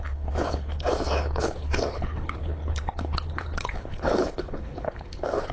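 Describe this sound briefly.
Close-miked eating: wet chewing and slurping of saucy food, with many quick mouth clicks and smacks.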